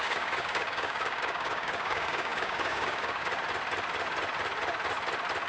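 Ford 6640 tractor's diesel engine running steadily, with an even, rapid beat of about five pulses a second.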